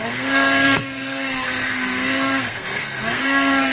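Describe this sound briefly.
2012 Arctic Cat M800 two-stroke snowmobile engine with an aftermarket HPS exhaust can, revving up and down over and over under load in deep snow.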